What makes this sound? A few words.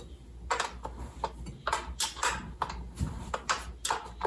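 hand tools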